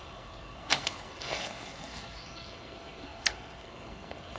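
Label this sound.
twigs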